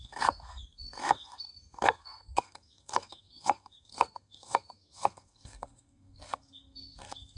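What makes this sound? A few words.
knife chopping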